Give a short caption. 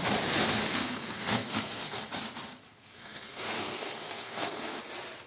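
Thin plastic carry bags crinkling and rustling as they are handled and emptied of vegetables, in two louder spells with a short lull between.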